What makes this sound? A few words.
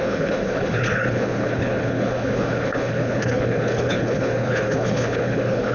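espresso machine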